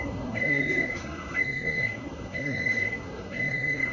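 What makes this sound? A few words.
timer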